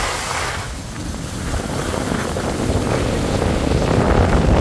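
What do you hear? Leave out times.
Wind buffeting the microphone.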